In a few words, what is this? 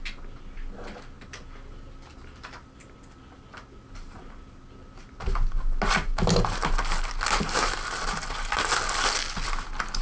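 shrink wrap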